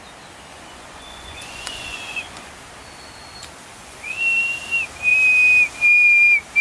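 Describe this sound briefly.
Clear, level whistled notes: a fainter one with a slight rise.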